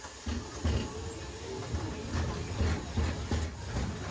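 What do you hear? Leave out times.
Boardwalk tram car rolling over the wooden boardwalk planks: a steady low rumble with irregular knocks and rattles from the car as it rides.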